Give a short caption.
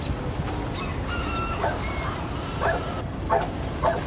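Goats bleating.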